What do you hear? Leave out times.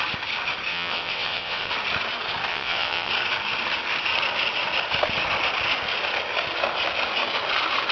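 Battery-powered Plarail toy trains running on plastic track: a steady whir of the small motor and gearbox with a rattle of wheels on the plastic rails.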